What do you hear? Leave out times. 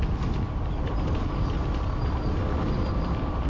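Motorcycle on the move: a steady low rumble of engine, wind and road noise.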